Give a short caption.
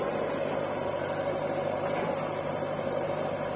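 Diesel engines of a JCB 3DX backhoe loader and a John Deere 5045D tractor running steadily, with no revving or changes in pitch.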